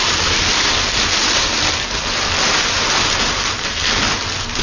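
A clear plastic basket bag crinkling and crackling as it is shaken out and pulled open by hand, with irregular louder crackles.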